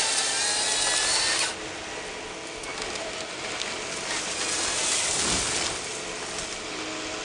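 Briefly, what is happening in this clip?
Ponsse forest harvester felling a spruce.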